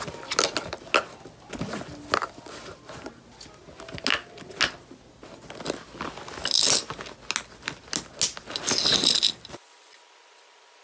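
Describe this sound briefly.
Small items being handled and packed into a leather shoulder bag: an uneven run of clicks, taps and rustles from makeup compacts and cases, with light metallic clinks of the bag's chain strap.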